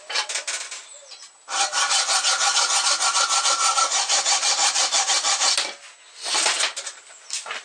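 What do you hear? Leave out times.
Hacksaw cutting through a steel nail clamped in a bench vise. Scattered taps and short scrapes come first.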